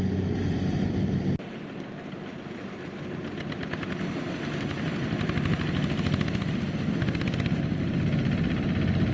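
Single-cylinder diesel engine of a two-wheel walking tractor running steadily, with an abrupt drop in level about one and a half seconds in; it then runs under load pulling a trailer of rice sacks, growing gradually louder.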